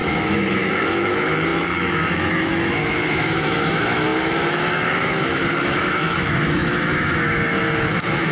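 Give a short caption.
Motorcycle engine heard from an onboard camera, revving up and down over and over as the bike accelerates and slows through a run of corners, with steady wind and road noise.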